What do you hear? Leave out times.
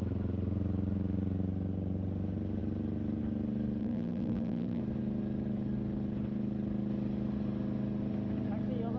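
Kawasaki Ninja 400 parallel-twin engine running steadily at cruising revs while riding, over a low rumble of wind and road noise.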